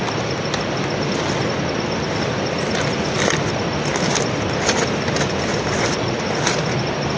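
Outdoor ambience: a steady rushing hiss, a thin high insect-like hum held throughout, and sharp clicks scattered irregularly through it.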